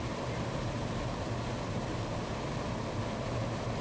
nasino, water fall
summertime, a small waterfall of the pennavaire river here sparkling into a small lake
soundmap international: social ambiences/ listen to the people in & outdoor topographic field recordings